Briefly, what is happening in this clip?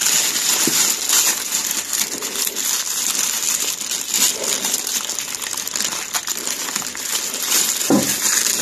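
Plastic wrapping being pulled and crumpled off a coiled power cord, crinkling throughout.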